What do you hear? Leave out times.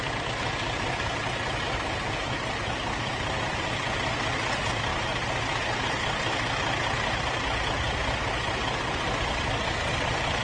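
Detroit DD15 inline-six diesel idling steadily, heard close up in the open engine bay.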